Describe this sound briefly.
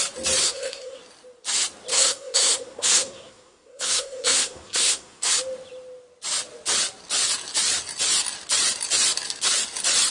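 Aerosol spray can spraying onto a wooden hammer handle in many short bursts, grouped in runs of three to five squirts with short pauses between them.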